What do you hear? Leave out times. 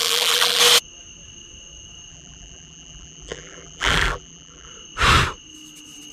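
Angle grinder with a sanding disc running with a steady whine as it sands the boat's fiberglass floor.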